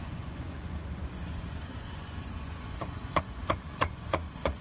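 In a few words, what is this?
cleaver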